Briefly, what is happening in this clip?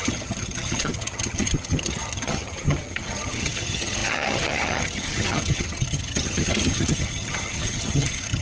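Hardtail mountain bike jolting over rocky singletrack: irregular sharp knocks and clunks as the tyres, frame and chain hit rocks, over a steady rumble of tyres rolling on dirt.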